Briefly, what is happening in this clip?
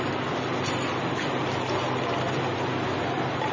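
Spatula stirring spice paste into mutton pieces in a pressure cooker pot, with scattered light knocks and scrapes of the spatula against the pot over a steady low hum.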